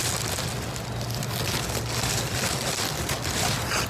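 Scissors snipping nettle stems, with the leaves rustling against the blades and the willow basket; several short crisp snips come in the second half.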